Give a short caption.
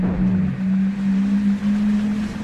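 A steady low engine drone fades in from silence with a rushing noise.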